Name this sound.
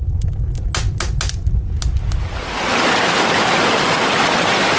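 nature ambience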